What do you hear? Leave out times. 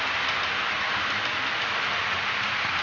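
OO-scale model trains running on the layout: a steady rolling rumble and hiss with clickety-clack from the rail joints.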